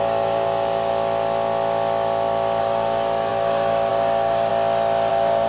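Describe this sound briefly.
Gravity-feed air spray gun spraying primer: a steady hiss of compressed air that stutters and drops out briefly a few times as the trigger is let off, over a constant machine hum.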